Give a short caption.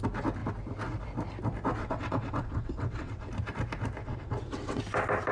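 A coin scratching dried paint off a paper scratch-off card, in steady, irregular scraping strokes as the hidden message is uncovered.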